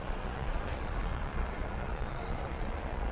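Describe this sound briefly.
Class 47 diesel locomotive running light in the distance.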